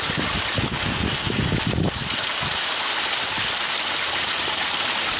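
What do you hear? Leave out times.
Water dripping and trickling down a seeping cliff face in many thin streams and drops, a steady splashing hiss like rain.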